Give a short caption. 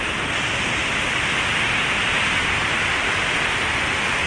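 Fast mountain river rushing over boulders in white-water rapids.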